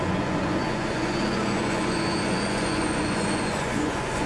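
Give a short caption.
Heavy diesel engines running steadily: a wheel loader working close by, carrying a bucket of sand, heard over the truck's own idling engine.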